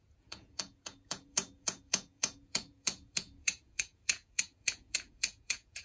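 Small hammer tapping a pin punch in light, even strikes, about three a second, driving the float pivot pin out of a Harley-Davidson Keihin CV carburetor.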